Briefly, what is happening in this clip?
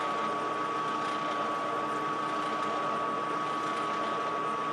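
Metal lathe running steadily under a turning cut, a constant mechanical whir with a steady high whine, as the carbide insert cuts the part and sheds chips.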